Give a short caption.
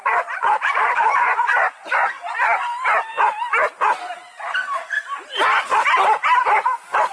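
A pack of hunting dogs on a wild boar hunt barking and yelping rapidly and excitedly.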